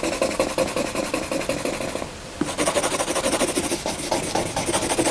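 Purple coloured pencil scribbling fast back and forth on sketchbook paper in rapid, even strokes, with a short pause about two seconds in.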